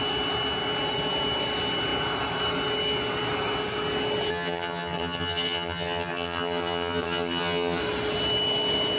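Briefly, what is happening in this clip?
Vacuum cleaner running steadily with a faint high whine, sucking dust off a refrigerator's condenser coils.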